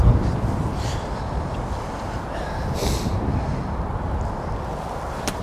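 A golf club striking the ball on a short chip shot, a single short click near the end, over faint low outdoor rumble.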